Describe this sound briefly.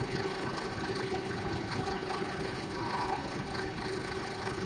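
Metal lathe running with a steady whine of several tones from its gearing while a tool bit skims the burnt copper commutator of a 3 kW DC series motor armature. Faint light ticks of the cut come through. The turning trues up and cleans the commutator's burnt surface.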